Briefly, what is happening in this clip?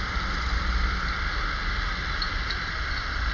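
Underwater noise picked up by a camera on a towed bottom-trawl net: a steady low rumble and hiss of the net moving through the water.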